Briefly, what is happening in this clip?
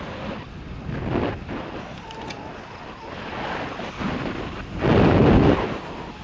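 Wind rushing over the microphone of a camera on a moving bicycle, coming in uneven gusts.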